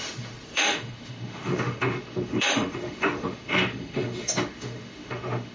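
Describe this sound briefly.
Clicks and clinks of shower-head fittings being handled and fitted together by hand at the shower arm: a string of small taps.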